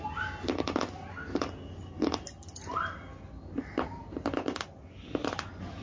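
Close-up eating sounds: a person biting and chewing crunchy food, with sharp crunches coming irregularly, sometimes several in quick succession, and small wet mouth squeaks between them.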